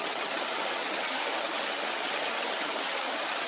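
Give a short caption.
Water fountain splashing: a steady, unbroken wash of falling water that does not change.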